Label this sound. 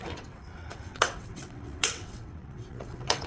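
knocks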